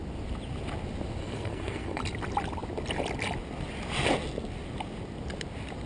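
Handling noise from a spinning rod and reel being gripped and moved: a run of small clicks and rustles, with one louder rustle about four seconds in.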